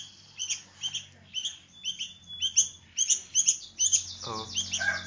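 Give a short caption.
Young sooty-headed bulbul (kutilang) fledgling, about a month old, giving quick, short, high chirps over and over: a bird just learning to sing.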